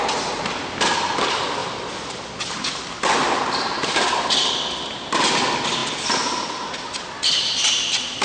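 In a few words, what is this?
tennis ball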